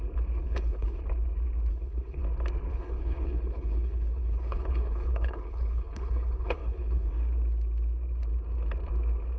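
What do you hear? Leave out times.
Wind rushing over the microphone of a bicycle-mounted GoPro while riding: a steady, heavy low rumble, with occasional sharp clicks and knocks.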